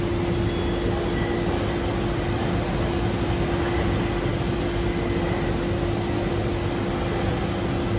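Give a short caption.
Brewery bottling-line machinery and bottle conveyors running: a steady, even machine noise with one continuous humming tone under it.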